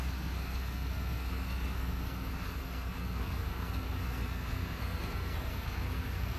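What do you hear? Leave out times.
A truck's engine running steadily under way with road noise, heard from inside the cab.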